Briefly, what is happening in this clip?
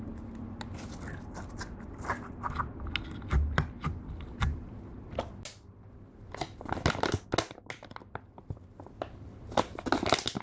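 Hands squeezing clear slime packed with small beads, with soft clicks and crackles.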